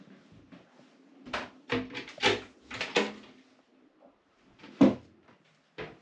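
A wooden cupboard door in a yacht's head compartment being opened and shut: a run of clicks and knocks from its catch and hinges, with one louder knock about four and a half seconds in.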